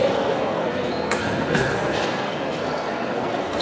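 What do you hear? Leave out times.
Foil fencing bout on the piste: footwork thuds and light clicks of blades against the hall's steady background noise.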